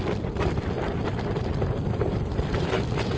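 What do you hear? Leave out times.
Wind of about 10 m/s buffeting the camera's microphone.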